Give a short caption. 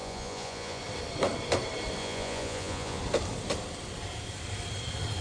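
Chikuho Electric Railway 5000-series low-floor light rail car approaching and pulling into the station: a rumble of wheels on the rails that builds, with clattering knocks over the rail joints and a motor whine that falls in pitch as the car slows. A level-crossing bell rings steadily behind it.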